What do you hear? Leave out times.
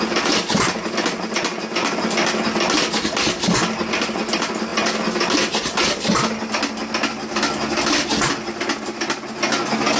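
Associated 1.75 hp air-cooled hit-and-miss engine running.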